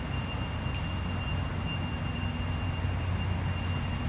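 Truck towing the horse trailer driving slowly: a steady engine rumble and road noise, with a thin steady high-pitched tone over it.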